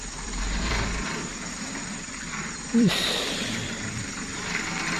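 Insects chirring steadily, with the faint low drone of a loaded truck's engine as it crawls up a muddy slope. About three seconds in there is a brief, falling, voice-like sound.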